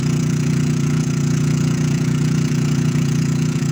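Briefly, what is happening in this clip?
Motorboat engine running steadily at cruising speed, a constant hum that holds the same pitch throughout, with water rushing along the hull.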